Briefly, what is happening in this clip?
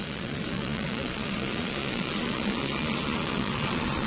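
Steady road traffic: cars, motorcycles and jeepneys passing on a busy multi-lane street.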